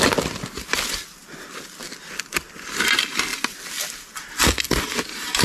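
A small spade digging into forest soil: several separate stabs and scrapes of the blade into the earth, with the loudest near the start and near the end.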